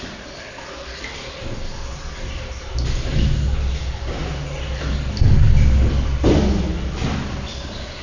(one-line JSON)
{"title": "Montagnole, France - Walking in the mine", "date": "2017-06-05 17:00:00", "description": "We are walking into the underground abandoned cement mine. In this old tunnel, there's water flowing and a large reverb.", "latitude": "45.53", "longitude": "5.93", "altitude": "669", "timezone": "Europe/Paris"}